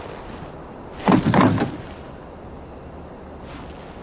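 A glass entrance door rattling and knocking in its frame as it is pulled by its handle: a short clatter of under a second, about a second in.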